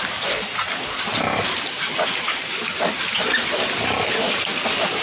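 A sow and her newborn piglets at suckling, making faint, short grunts and squeaks scattered every second or so.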